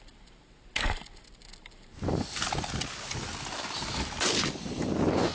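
Two shotgun shots at a flushed game bird. A sharp, loud shot comes about half a second in, and a second, softer shot follows about three and a half seconds later.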